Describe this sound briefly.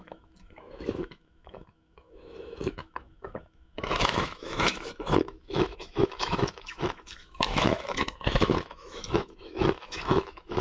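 A person biting and chewing a thin, brittle sheet of yellow ice.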